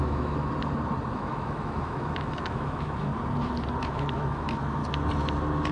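Steady low rumble of a moving vehicle, engine and road noise, heard from inside the cabin, with faint voices in the background.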